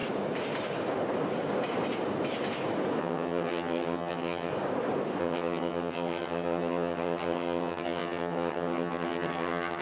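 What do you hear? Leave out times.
SE4 passenger train's coaches passing close by at speed: a steady loud rumble with many sharp clacks of the wheels over rail joints.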